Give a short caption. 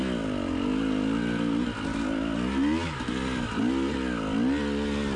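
Enduro motorcycle engine being ridden hard, its pitch rising and falling again and again as the throttle is opened and closed.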